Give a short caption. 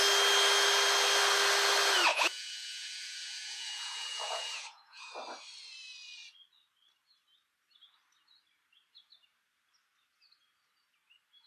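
Electric drill running in two bursts.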